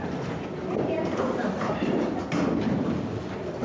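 Several people getting up from their chairs in a large hall: chairs knocking and scraping, with shuffling and rustling. Two sharper knocks stand out, about a second in and about two and a half seconds in.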